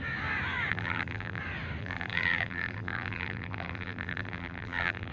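Crows cawing repeatedly: a run of harsh caws coming one after another, loudest near the middle.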